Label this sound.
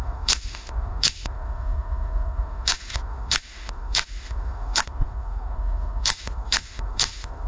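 pellet impacts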